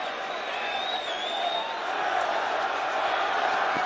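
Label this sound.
crowd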